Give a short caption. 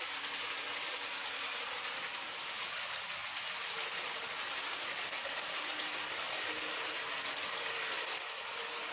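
KATO N-scale model trains running on the layout's track: a steady fine clicking and rattling of wheels on rail, with a faint motor hum that comes and goes.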